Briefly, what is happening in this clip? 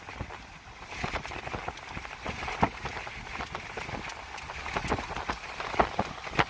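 Strong, gusty wind buffeting the microphone at an open car window: a steady rush broken by irregular thumps from the gusts.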